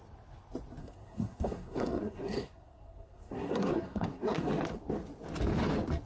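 Battery charger and engine starter being handled and turned over on a workbench: its case scrapes and knocks against the bench and its cables rustle, in irregular bursts that grow louder in the second half.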